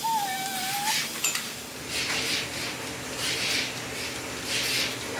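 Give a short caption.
Milking-machine sounds in a dairy barn.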